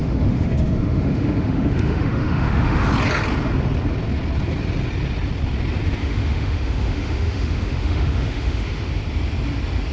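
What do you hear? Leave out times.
Pullman coaches of a steam charter train rolling slowly past on the rails, a steady low rumble.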